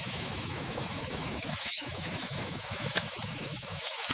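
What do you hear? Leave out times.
Steady high-pitched insect chorus, an unbroken drone.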